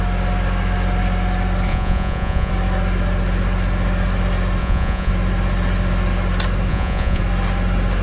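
A tractor engine runs steadily under load while pulling a disc harrow through the soil, a loud, even drone with a few light clicks.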